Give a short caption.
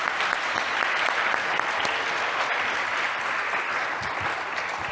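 Audience applauding.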